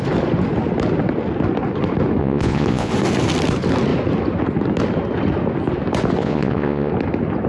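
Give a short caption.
Fireworks and firecrackers going off all over a city at once, a dense, unbroken rattle of bangs and crackles with louder single bangs now and then.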